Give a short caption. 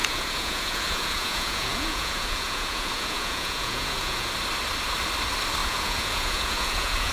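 Rushing water of a rocky mountain stream pouring over boulders in small cascades, a steady hiss.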